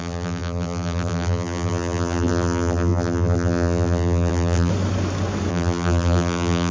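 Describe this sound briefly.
A motor running steadily, a constant low hum over an even rushing noise.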